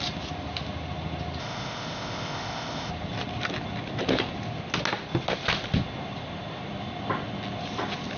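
Trays of acrylic gouache paint tubes being handled and lifted out of their box, with a quick cluster of sharp clicks and knocks about halfway through as a tray is moved and set down.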